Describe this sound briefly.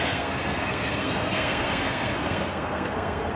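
Covered hopper cars of a freight train rolling steadily past.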